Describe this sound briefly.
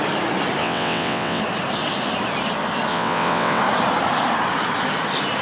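A large flock of starlings calling overhead.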